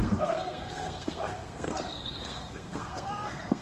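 A heavy wooden thud right at the start as the wicket door in a large wooden gate swings open, then a few light footsteps on stone over faint birdsong.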